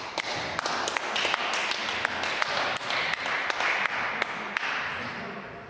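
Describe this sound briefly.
Table tennis rally in a gym hall: a plastic ball clicking sharply off bats and table, with short high squeaks of shoes on the floor. Later comes a denser stretch of rapid clicks and hiss, with voices in the hall.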